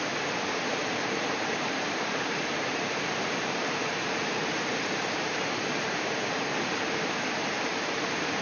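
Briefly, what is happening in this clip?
Waterfall pouring into a pool: a steady, unchanging rush of water.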